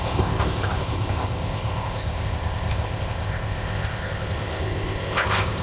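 Yanmar mini excavator's diesel engine running steadily under work, with a short clatter near the end as a bucketload of rubble and soil drops into the steel bed of a dump truck.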